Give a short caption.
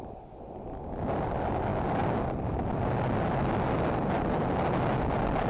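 Wind buffeting the microphone of a camera carried while snowboarding.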